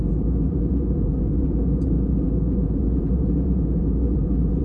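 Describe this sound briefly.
Steady low rumble of an Airbus A320 in flight, heard from inside the passenger cabin: engine and airflow noise.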